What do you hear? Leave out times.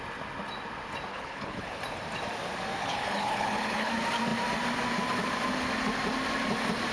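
ČKD Tatra trams running on street track: wheels rumbling on the rails.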